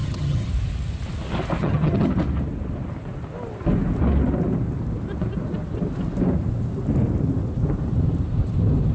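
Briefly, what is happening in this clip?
Thunderstorm.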